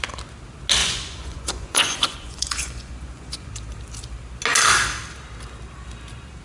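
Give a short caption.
Clear slime being handled out of its clear plastic container: a run of sharp plastic clicks and sticky crackles as the container is opened and the slime is pulled free.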